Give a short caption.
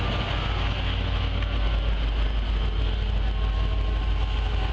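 Commuter train pulling into a station behind Metro-North diesel locomotive 4902.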